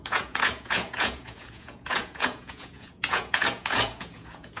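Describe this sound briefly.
Tarot cards being handled and shuffled.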